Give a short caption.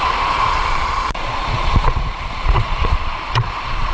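Steady rush of a shallow river pouring over flat rock, with a deep rumble underneath.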